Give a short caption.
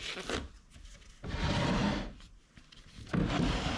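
Papers and books rustling as they are handled in an old wooden desk drawer.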